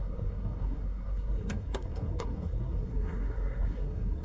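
A van's engine idling with a steady low rumble, a few faint clicks around the middle and a brief tone near the end.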